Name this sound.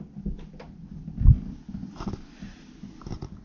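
voice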